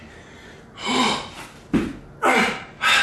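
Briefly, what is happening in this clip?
A man panting heavily, winded from exertion.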